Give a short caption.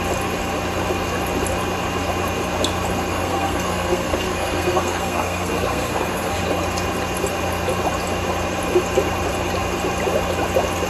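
Aquarium water trickling steadily over a continuous low hum, with occasional faint ticks.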